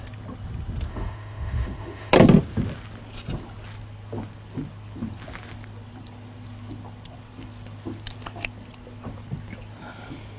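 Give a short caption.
Handling noise from catching a bait shiner out of a boat's bait well.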